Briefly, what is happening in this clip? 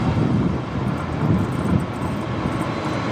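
Rhaetian Railway metre-gauge train, hauled by a Ge 6/6 II electric locomotive, rolling into a station close past.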